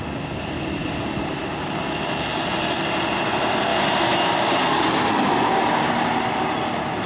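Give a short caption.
Two large vehicles driving past, one after the other, each building to a peak and fading away, over the steady hum of an engine running nearby.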